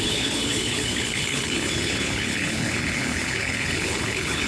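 Diesel engine of a Sudiro Tunggal Jaya Ekonomi bus idling close by, a steady low rumble, with the hiss of motorcycles passing on the wet road that grows a little louder about halfway through.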